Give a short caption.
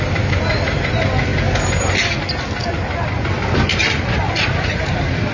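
Steady low rumble of a vehicle engine running, with people's voices in the background.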